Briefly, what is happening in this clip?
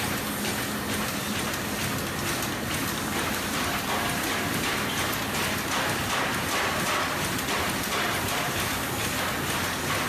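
New Star YFMA-1050G automatic film laminating machine running, feeding printed sheets through its rollers: a steady mechanical clatter with rapid ticking.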